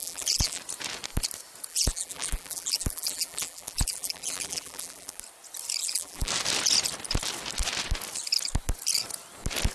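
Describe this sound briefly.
Crinkling of a plastic bag and many small irregular clicks as cartridges are handled at the shooting bench.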